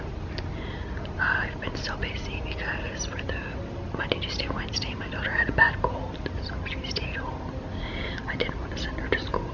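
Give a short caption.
A woman whispering, in short phrases with pauses between them.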